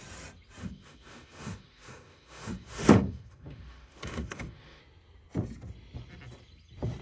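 Irregular knocks and thumps, the loudest about two and a half seconds in, as a greenhouse wall panel is slid into its groove in the frame.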